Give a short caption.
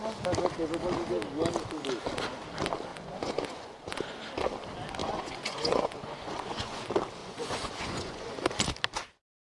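People talking at a distance, with scattered clicks and crunches of footsteps on gravel.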